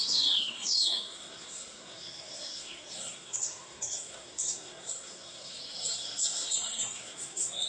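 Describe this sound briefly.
Birds singing.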